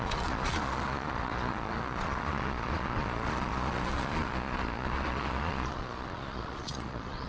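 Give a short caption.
Steady rushing outdoor noise of wind and distant road traffic, with a few light clicks.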